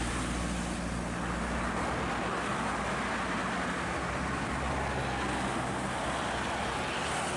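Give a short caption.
Road traffic of heavy vehicles, a truck and tour buses, going by close: diesel engines running with tyre noise. The engine note rises and falls several times as the vehicles pass.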